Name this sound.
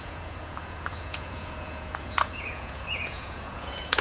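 diesel locomotive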